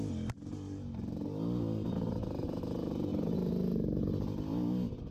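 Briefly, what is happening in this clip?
Dirt bike engine revving up and down over and over as it is ridden, with a few sharp knocks along the way.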